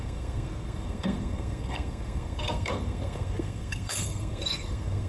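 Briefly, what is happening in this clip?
A metal wrench clinking and tapping against the nut on the lower end of a sway bar end link as it is fitted to the nut. It makes a few scattered sharp clicks.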